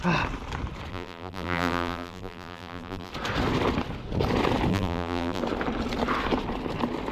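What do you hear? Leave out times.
Kellys Swag 50 full-suspension mountain bike descending a rough, rocky trail: tyres crunching over stones and loose dirt, the bike clattering and rattling at every bump, with a steady low rush of wind on the microphone.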